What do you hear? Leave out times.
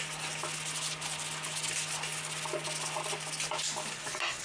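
Cloth and brush rubbing finish into a wooden ash axe handle, a soft scrubbing rustle with a few sharp knocks and crackles.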